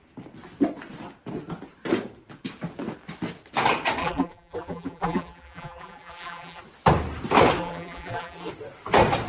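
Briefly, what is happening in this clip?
A pony's hooves clopping on a concrete barn floor, mixed with knocks and scuffs from a plastic bucket and hay being handled, in a series of short irregular knocks.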